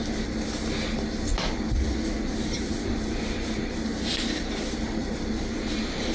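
A chef's knife scoring a ham on a cutting board: quiet slicing with a few sharp knocks of the blade, one about one and a half seconds in and a louder one near the end.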